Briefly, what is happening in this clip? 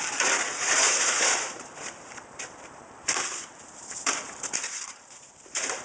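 Two spring-loaded snow shovels scraping and crunching through packed snow and ice chunks in repeated pushes.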